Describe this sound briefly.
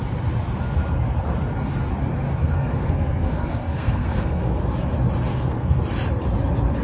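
Small paint roller rubbing back and forth over a boat transom as it spreads primer, in faint repeated strokes. A low steady rumble runs underneath.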